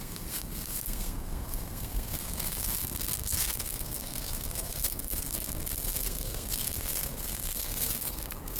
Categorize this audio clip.
Soundscapes > Nature